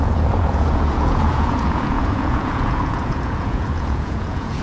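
A road vehicle passing close by on a city street: a low rumble and a rush of road noise that swell over the first seconds and fade away toward the end.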